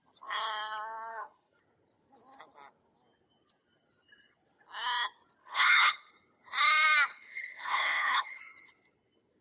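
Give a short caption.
Crows calling: three runs of harsh, drawn-out caws, about five or six calls in each run.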